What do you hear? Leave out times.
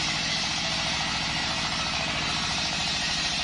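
Large belt-driven circular saw blade, run by a single-cylinder diesel engine, cutting waru (sea hibiscus) logs into planks: a steady engine drone under the loud hiss of the blade in the wood.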